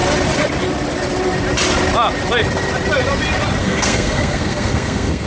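Storm-force wind buffeting the microphone: a dense, steady low rumble, with a couple of sharp knocks about one and a half and three and a half seconds in.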